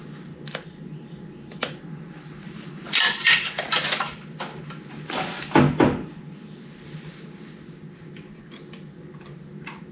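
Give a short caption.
Handling noise: scattered clicks and knocks.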